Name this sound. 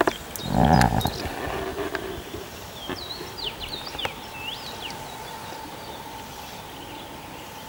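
animal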